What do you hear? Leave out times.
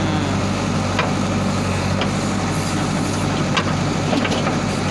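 JCB backhoe loader's diesel engine running steadily at close range.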